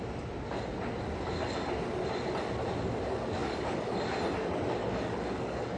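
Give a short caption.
New York City subway train of R160 cars pulling out of the station and accelerating past.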